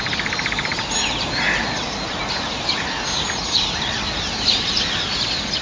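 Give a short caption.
Several songbirds singing at once, a continuous run of chirps, trills and short whistles from the riverside trees.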